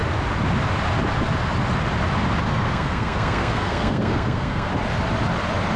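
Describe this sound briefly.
Car driving.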